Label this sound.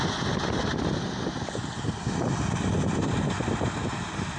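reaper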